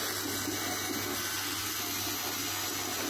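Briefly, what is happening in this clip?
Motor-driven K'nex swing ride spinning at high speed, its motor and plastic gearing whirring steadily.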